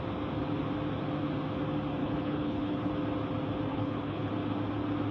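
Steady machine hum with an even hiss, unchanging throughout.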